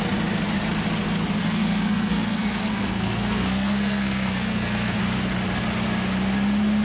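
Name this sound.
sports car engine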